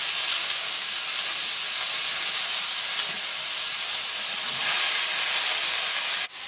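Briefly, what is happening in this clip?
Sliced vegetables sizzling steadily in an iron wok.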